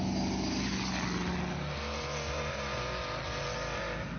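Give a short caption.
Turbocharged Hemi V8 in a Ford F-100 pickup running under load.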